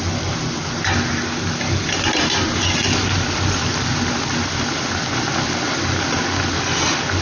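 Chakli deep-frying in hot oil in a steel pan, a faint steady sizzle. A few sharp clicks of a metal flat spoon against the pan come between a half and two and a half seconds in, the loudest about halfway through that stretch, as another chakli is slid into the oil.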